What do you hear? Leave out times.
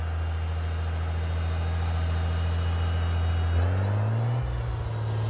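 Farmall 756 tractor's six-cylinder engine running steadily while plowing snow with a rear blade.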